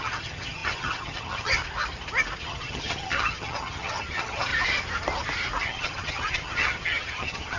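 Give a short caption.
Black-crowned night herons at the nest: a continuous chatter of many short, high, rasping calls.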